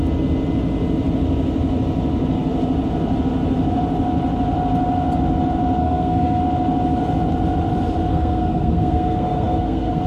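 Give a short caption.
Running noise heard inside the cab of a KTX-Sancheon-type SRT high-speed train travelling through a tunnel.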